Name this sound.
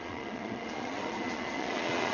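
machine hum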